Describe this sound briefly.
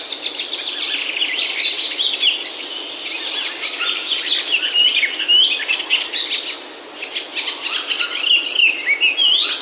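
A dense chorus of small songbirds: many overlapping quick chirps, trills and whistled notes, steady throughout with no pause.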